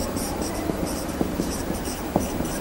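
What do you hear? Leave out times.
Felt-tip marker writing on a whiteboard: a run of short, faint squeaky strokes as letters are written.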